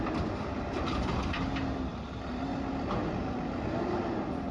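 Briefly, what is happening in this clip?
Mack LR garbage truck with a McNeilus Contender front-loader body running and driving along the street, its engine a steady drone.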